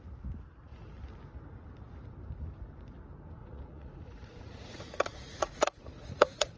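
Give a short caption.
Thin aluminium beer can, already torn open, crinkling and crackling as it is bent and its torn edges are worked by hand.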